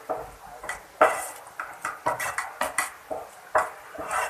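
Wooden spatula stirring thick curry in a frying pan: a dozen or so short, irregular scrapes and knocks against the pan.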